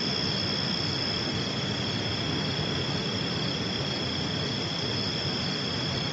Lakeshore Ave, Toronto, ON, Canada - Mystery alarm?
Mysterious alarm-like sound emanating from a water processing plant. Also crickets and waves.